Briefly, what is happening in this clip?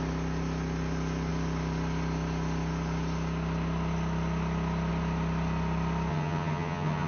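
Small engine of a homemade bandsaw sawmill running steadily.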